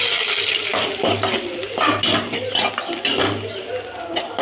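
A spatula scraping and knocking against an iron kadai as frying eggs are broken into large pieces, with the oil sizzling under it and fading.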